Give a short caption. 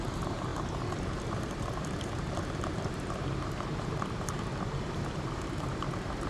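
Steady rushing of a rocky mountain creek, an even wash of water noise.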